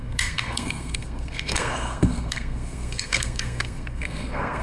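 Clicks and light scrapes of the Laugo Alien pistol's removable top rail being pushed out, slid off and swapped by hand, in a quick string of separate snaps and knocks.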